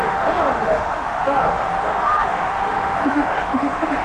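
Indistinct voices, with no clear words, over a steady background.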